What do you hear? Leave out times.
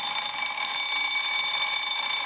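Smartphone alarm ringing.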